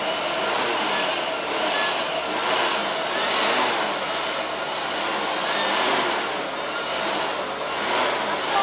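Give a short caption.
Battery-powered handheld blower running steadily, a constant rush of air.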